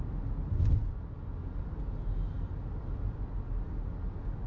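Car cabin road noise: a steady low rumble from inside a riding car, with one short thump a little under a second in.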